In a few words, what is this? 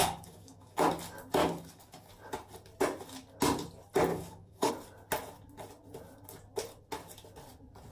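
knocking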